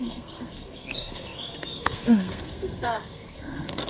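Birds chirping around a garden: short gliding chirps and a quick falling call about three seconds in. A few faint snatches of voice and a single sharp click come about two seconds in.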